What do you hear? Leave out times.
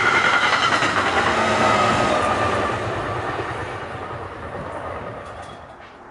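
NJ Transit Multilevel double-deck commuter train, pushed by an electric locomotive, passing close by.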